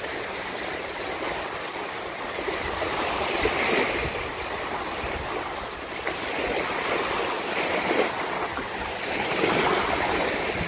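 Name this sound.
ocean waves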